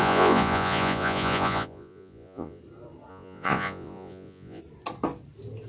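Curry gravy bubbling and sizzling in a pan, which cuts off about one and a half seconds in. Then a few short knocks of a metal spoon against a plate as fish pieces are served, the loudest a little after the middle.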